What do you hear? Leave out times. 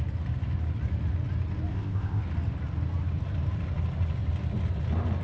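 Drag cars' engines idling at the starting line, a loud, steady low rumble.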